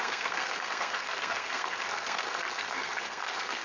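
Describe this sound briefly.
Audience applause: many people clapping steadily together.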